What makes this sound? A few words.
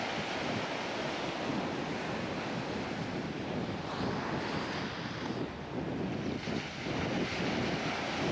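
surf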